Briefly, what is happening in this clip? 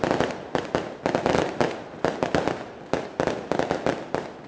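Fireworks display.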